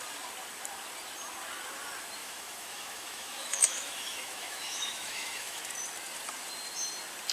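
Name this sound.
horn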